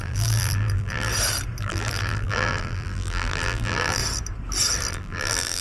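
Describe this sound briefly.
Fishing reel working under load while a hooked queenfish is fought, a rasping mechanical whirr in repeated short bursts.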